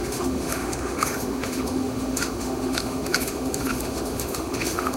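Beagle puppy chewing a sweet potato treat: faint, irregular crunching and biting clicks, several a second.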